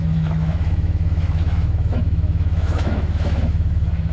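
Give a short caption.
Jeep Wrangler TJ's 4.0-litre inline-six running steadily at low revs while crawling over rock and mud, with several knocks and crunches of tyres and underbody against rock.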